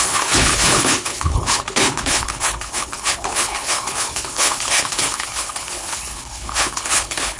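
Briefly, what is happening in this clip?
Trigger spray bottle of Mr Muscle kitchen degreaser squirted again and again, each pull a short hiss with a click, with handling sounds from the hand and bottle in between.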